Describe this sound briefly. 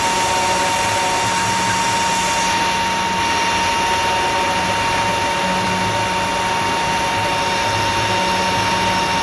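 Spring-loaded CNC spindle, a can-type DC motor with an engraving bit, running at steady speed while milling soldermask off a copper-clad board. It gives a constant whine with a single steady tone over a hiss.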